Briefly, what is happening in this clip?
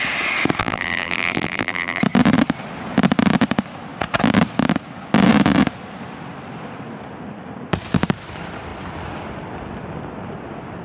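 Fireworks display: shells firing and bursting in a barrage of sharp bangs, some in quick clusters.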